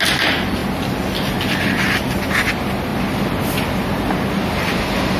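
Pen writing on paper: a few faint, short scratching strokes over a steady low hum, with a short squeak near the end.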